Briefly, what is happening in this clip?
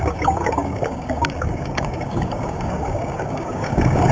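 Scuba diver breathing through a regulator underwater.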